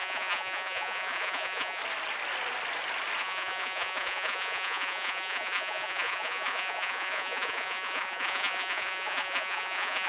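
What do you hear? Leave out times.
Theatre audience applauding steadily.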